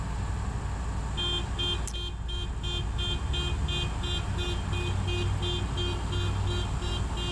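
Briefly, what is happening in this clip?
Heavy diesel engines running in a steady low rumble.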